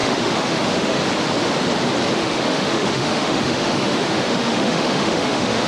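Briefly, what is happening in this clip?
Whitewater rapids of a creek running at about 1820 cfs, rushing steadily: a dense, even noise with no breaks.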